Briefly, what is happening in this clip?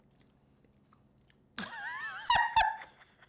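People eating, mostly quiet apart from a few faint clicks.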